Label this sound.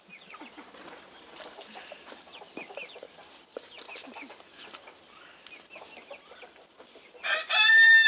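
rooster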